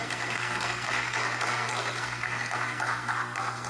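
Congregation applauding, the clapping dying away near the end.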